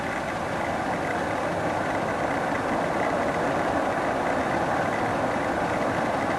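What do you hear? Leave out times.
Distant jet engines of a B-2A Spirit, its four General Electric F118 turbofans, running as a steady roar with a faint high whine.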